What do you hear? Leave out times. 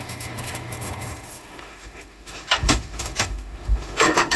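A faint steady hum.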